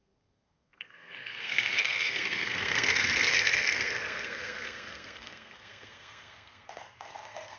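A batch of marbles rolling and clattering down a marble run of wooden and plastic tracks. It starts about a second in, is loudest at two to four seconds, then thins out, with a few sharper clacks near the end.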